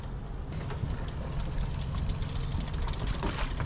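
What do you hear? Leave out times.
Boat engine idling with a steady low hum, over the rapid clicking of a fishing reel as a hooked chinook salmon is reeled in.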